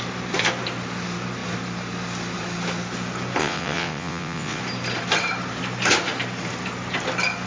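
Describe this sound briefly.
Backhoe loader's engine running steadily while its bucket breaks down a brick wall, with bricks and rubble clattering and cracking down again and again.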